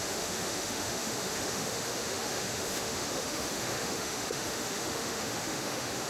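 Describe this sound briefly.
Rough river water flowing in a steady rush.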